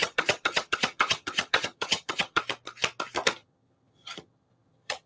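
A deck of tarot cards shuffled by hand: a fast, even run of card slaps, about six a second, that stops about three and a half seconds in. Two single card snaps follow near the end.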